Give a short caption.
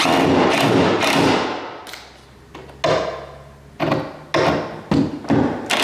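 A cordless Makita impact driver drives screws through plywood strips into a wooden stair.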